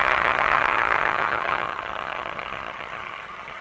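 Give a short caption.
Tractor engine running steadily.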